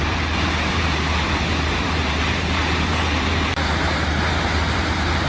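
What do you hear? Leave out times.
Kegon Falls' steady rushing roar: a tall waterfall plunging into its gorge, an even wash of falling-water noise with a low rumble underneath.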